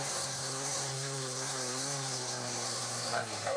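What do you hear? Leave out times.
Pulling tractor's engine under full load during a pull. It cuts in abruptly.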